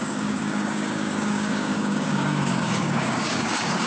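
Steady drone of a motor vehicle engine going by, its pitch falling a little past halfway through.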